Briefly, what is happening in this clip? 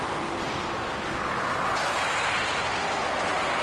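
Steady road traffic noise: tyres and engines of moving vehicles.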